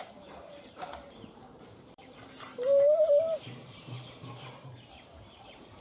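A bird calls once about two and a half seconds in, a short wavering note, over a few light clicks.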